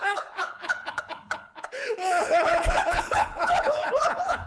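Two men laughing hard together in quick repeated ha-ha pulses, with a couple of low thuds.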